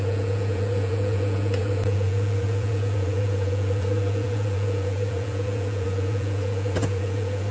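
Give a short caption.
Steady electric hum of a kitchen fan running at constant speed.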